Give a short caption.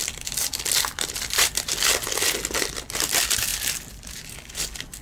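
Foil wrappers of Panini Select Basketball trading-card packs crinkling and tearing as the packs are ripped open by hand, in irregular bursts.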